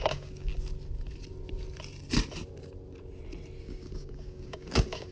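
Corrugated cardboard box being torn open by hand: crackling rips and tearing, with two sharp rips about two and four and a half seconds in.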